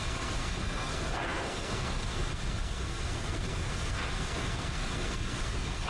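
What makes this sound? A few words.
steam locomotive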